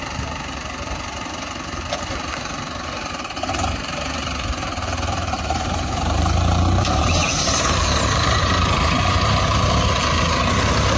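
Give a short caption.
Mahindra Arjun Novo 605 tractor's diesel engine running as the tractor drives through shallow water, with water churning around the wheels.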